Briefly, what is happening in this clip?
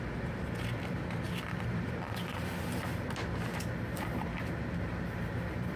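Glossy magazine pages being handled and turned.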